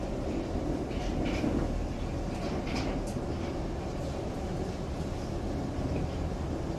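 Moskva-2020 metro train running through a tunnel, heard from inside the car: a steady low rumble of wheels on rail. A few short clicks and rattles come between about a half and three seconds in.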